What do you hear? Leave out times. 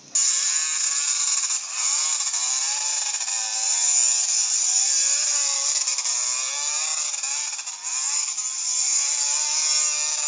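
Dirt bike engine revved up and down over and over during a burnout, heard thin and buzzy through a small camera speaker.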